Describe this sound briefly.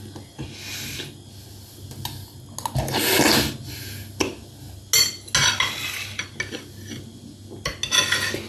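Cutlery clinking and scraping against a plate while eating, in irregular clicks and short bursts.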